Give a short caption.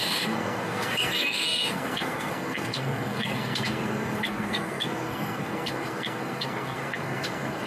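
Birds calling.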